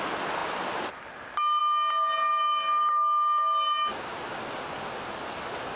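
A steady, even-pitched tone lasting about two and a half seconds, starting about one and a half seconds in, set between stretches of even background hiss.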